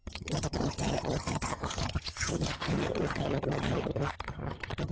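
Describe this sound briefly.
Very loud, dense crunching and scraping of a spicy Doritos chip right on an earbud microphone.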